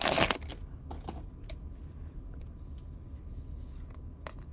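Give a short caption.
2021 Bowman baseball card pack being torn open.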